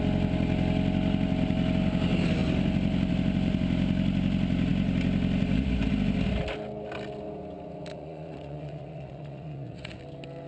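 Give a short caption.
Kawasaki Ninja motorcycle riding, with heavy wind rush over the bike-mounted microphone and the engine note slowly falling as it slows.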